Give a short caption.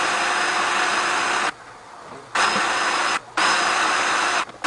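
Flexible-shaft drain cleaning machine spinning its cable inside a blocked drain pipe: a steady motor whine with a rushing noise.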